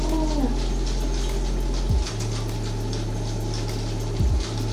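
Spinning reel cranked fast as line winds onto its spool, a steady whir with light regular ticking and a couple of soft knocks about two and four and a half seconds in.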